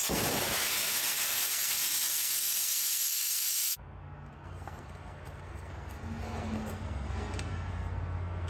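Compressed air hissing out of the open drain valve at the bottom of a MCGRAW 21-gallon oil-free vertical air compressor tank as the tank pressure is let off, easing off slowly, then cut off abruptly about three and a half seconds in. After it, a much quieter low steady hum with a couple of sharp clicks near the end.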